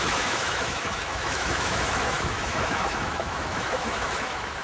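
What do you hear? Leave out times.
Sea waves washing up onto a beach.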